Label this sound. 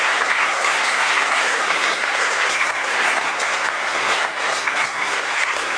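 audience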